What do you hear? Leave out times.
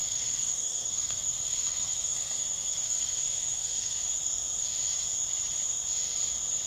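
Steady chorus of night insects: a continuous high-pitched trill with a fainter lower band beneath and short chirps repeating above it, starting abruptly.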